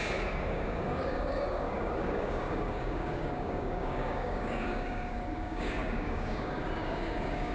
Power Station of Art, Shanghai - in the Museum
Standing on the third floor hall museum, The museum exhibition is arranged, Binaural recording, Zoom H6+ Soundman OKM II
Shanghai, China, 28 November, ~14:00